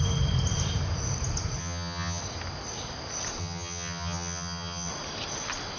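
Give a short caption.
Night insects of the tropical forest.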